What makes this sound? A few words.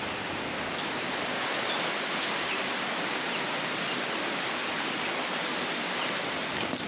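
forest ambience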